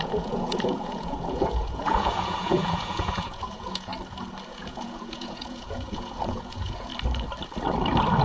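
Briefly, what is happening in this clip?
Underwater sound of a diver breathing on a scuba regulator.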